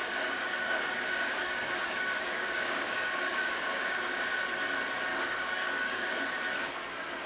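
Victor metal lathe running with a steady gear whine while turning a drill-rod part. About seven seconds in there is a click, and the spindle is shut off and the sound dies away.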